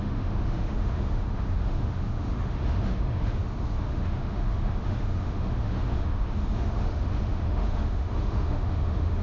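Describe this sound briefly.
Toronto TTC Line 2 subway train running along the track, a steady heavy rumble heard from inside the car.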